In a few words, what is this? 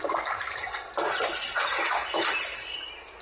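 kitten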